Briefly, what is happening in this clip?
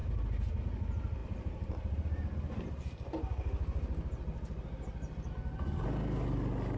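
Small motor scooter engine running while being ridden, its note swelling and easing off with the throttle.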